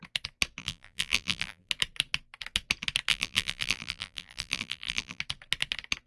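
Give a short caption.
Fast, continuous typing on an Ajazz AK820 Pro mechanical keyboard with Ajazz Flying Fish linear switches and DS PBT Cherry keycaps: a dense run of keystrokes, broken by a few brief pauses.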